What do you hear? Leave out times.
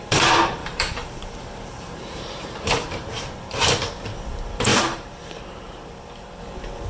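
Hard plastic-and-metal clicks and clunks as a server's PCI riser card is unlatched with its blue latch handle and lifted out of the chassis.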